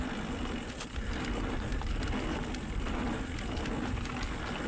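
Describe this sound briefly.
Electric mountain bike descending a dusty dirt trail. The tyres crunch over dirt, leaves and small stones, and the bike rattles and clicks over bumps, with a low wind rumble on the microphone.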